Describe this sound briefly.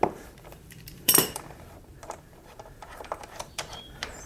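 Metal hand tools clinking as a socket wrench and Allen-key socket are worked on the front axle's end bolt of a motorcycle, the bolt already broken loose and being unscrewed.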